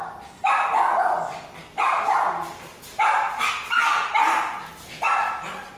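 A dog barking over and over, about one high-pitched bark every second or so, each dying away before the next.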